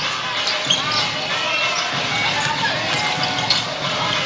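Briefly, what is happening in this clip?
Basketball game sound from the court: a ball bouncing on the hardwood floor with scattered short knocks, under faint voices echoing in a large, mostly empty hall.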